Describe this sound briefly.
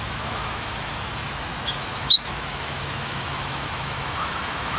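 Small songbirds calling at a ground nest: a run of quick high chirps.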